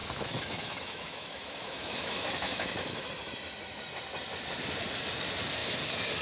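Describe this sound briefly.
Long mixed freight train passing at speed: a steady rumble and rhythmic clatter of steel wheels on rail joints as tank cars, autoracks and boxcars roll by, swelling and easing slightly as the cars pass.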